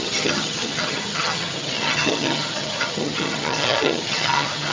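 Chopped vegetables sizzling in a hot skillet while a spoon stirs them, scraping across the pan about once a second.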